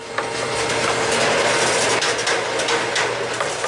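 Electromechanical crossbar telephone exchange equipment at work: relays and crossbar switches clicking irregularly over a steady hum and hiss.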